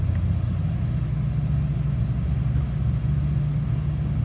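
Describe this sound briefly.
Steady low mechanical hum.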